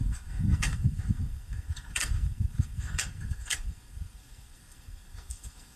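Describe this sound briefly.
Tin snips cutting the edge of chicken wire.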